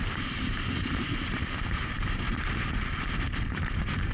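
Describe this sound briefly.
Wind buffeting the action camera's microphone as a snowboard slides and scrapes over the snow in a steady, loud rush, the hiss swelling now and then.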